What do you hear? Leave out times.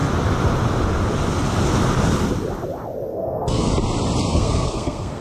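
Loud, steady rush of whitewater rapids churning around a kayak, picked up close on a head-mounted action camera with water and wind buffeting the microphone.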